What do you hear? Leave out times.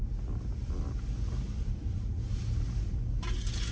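A car moving slowly, heard from inside: a steady low rumble of engine and tyres.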